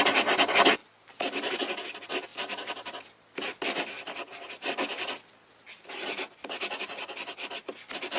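Fast scribbling: a pen scratching quickly back and forth over a surface in four bursts of rapid strokes with short pauses between. It stops abruptly near the end.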